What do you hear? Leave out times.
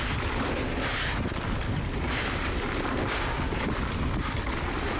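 Wind rushing over the microphone of a camera on a mountain bike riding downhill, over a steady low rumble from the tyres and frequent uneven knocks from the bike on rough ground.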